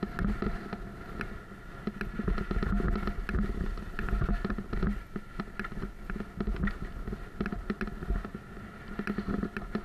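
Haibike Trekking 4.0 electric bike ridden over a rough, sandy dirt trail: a steady motor whine under low tyre and wind rumble, with frequent irregular rattles and knocks from bumps.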